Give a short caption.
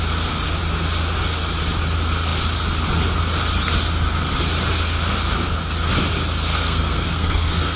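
Motorboat's engine running as a steady low hum at speed while the metal hull slaps through choppy waves.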